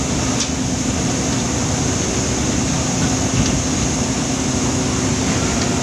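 Palm oil mill threshing station machinery, its conveyors and threshing drum running with a steady loud hum and hiss, with a few sharp knocks.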